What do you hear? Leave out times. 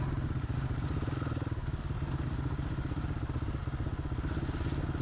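KTM 500 single-cylinder four-stroke dirt bike engine pulling along a trail.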